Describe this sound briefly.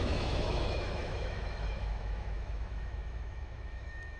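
TEM2 diesel-electric locomotive hauling a track tamping machine passing by.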